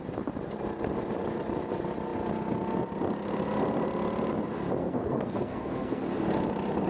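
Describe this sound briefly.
Go-kart engine running at speed on track, its pitch climbing repeatedly as the kart accelerates and falling back as the driver lifts off for corners.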